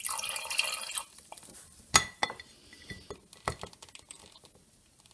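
Water splashing and dripping from a plastic dropper into a glass tumbler for about a second, then a sharp clink against the glass and a few lighter taps.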